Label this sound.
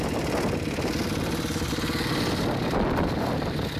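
quad bike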